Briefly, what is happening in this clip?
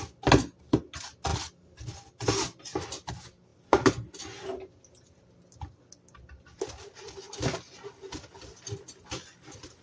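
Dish brush scrubbing a foam-covered toaster: runs of quick scratchy strokes with short pauses between them, and a few light knocks as the toaster is handled.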